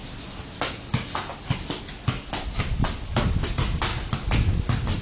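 Football being juggled with the feet: a steady run of short thuds as the ball is kicked up again and again, about three touches a second, starting about a second in.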